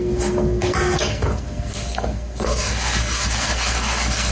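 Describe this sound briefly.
Stainless-steel rolling pin rolling out paratha dough on a granite countertop: faint, repeated rubbing strokes back and forth, with a few light knocks.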